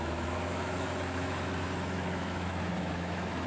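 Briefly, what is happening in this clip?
Kubota L4740 compact tractor's diesel engine running under way.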